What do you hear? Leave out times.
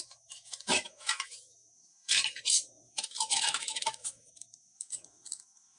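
Hands handling small plastic containers and slime decorations: scattered sharp plastic clicks and taps.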